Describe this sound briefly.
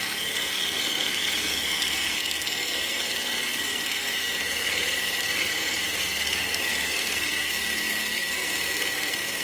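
Wood lathe running while a gouge cuts a spinning cherry bowl blank, a steady whirring and shearing as shavings peel off.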